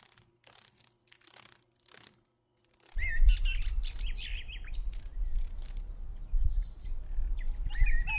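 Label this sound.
birds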